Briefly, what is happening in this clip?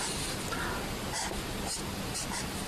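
Pen drawing on squared notebook paper: faint, short scratching strokes at an irregular pace as small diamond shapes are sketched.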